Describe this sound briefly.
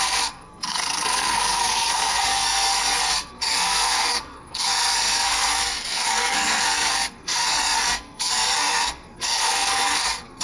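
Wood lathe with a hand-held turning tool cutting a spinning pale wood blank.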